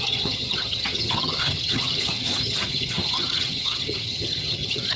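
Close mouth sounds of a man biting the scaly skin off fallen aguaje (moriche palm) fruit and chewing it: a string of small clicks and smacks. Under it runs a steady, high-pitched insect chorus.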